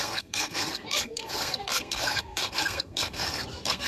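Flat file rasping over the steel depth gauges (rakers) of a chainsaw chain on its bar, in quick back-and-forth strokes about two a second, lowering the gauges.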